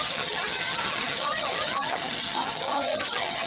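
Steady hiss of steam from a standing LMS Stanier Class 5 'Black Five' steam locomotive, No. 45231, with the voices of adults and children chattering close by.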